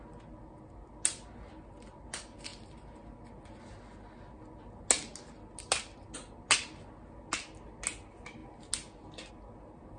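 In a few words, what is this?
plastic container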